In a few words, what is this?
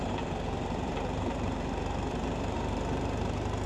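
diesel engine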